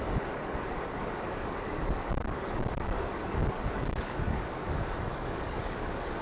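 Loud wind buffeting on the microphone: a rough rushing noise that gusts up and down, heaviest in the low end, with no steady motor tone.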